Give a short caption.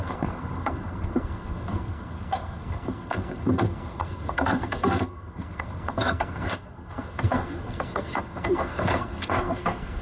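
Small wooden blocks knocking and clattering as they are handled and stacked on pavement, with clunks and scrapes of a folding table's leg being set onto them.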